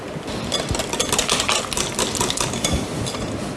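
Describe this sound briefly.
Wire whisk clicking against a glass bowl as it stirs melted butter into crêpe batter.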